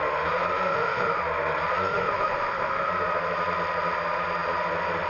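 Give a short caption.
Multirotor camera drone's motors and propellers whirring steadily.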